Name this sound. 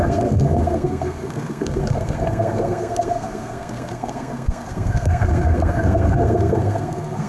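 scuba bubbles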